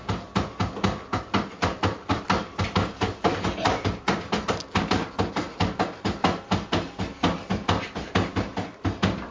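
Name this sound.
toilet paper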